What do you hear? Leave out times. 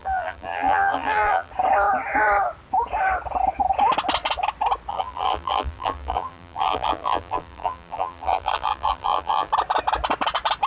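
White-breasted waterhen calling.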